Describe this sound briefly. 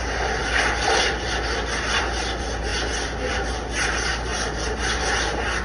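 Hands rubbing and scraping across a large sheet of paper on a drawing board, in irregular strokes over a steady low hum.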